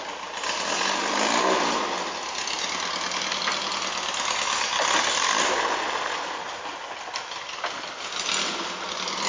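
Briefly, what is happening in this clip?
Rail buggy's Volkswagen engine revving in repeated surges, the pitch rising and falling with each burst of throttle as it climbs.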